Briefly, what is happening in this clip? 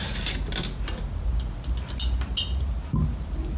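A few light clicks and taps as a glass sealed-beam headlight unit is worked loose and lifted out of its metal headlamp bowl.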